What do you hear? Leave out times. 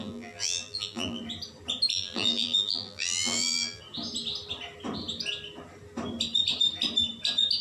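Caged European goldfinch singing.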